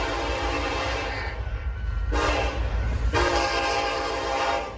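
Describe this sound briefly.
Union Pacific 8997's multi-note air horn sounding the grade-crossing signal as the freight approaches.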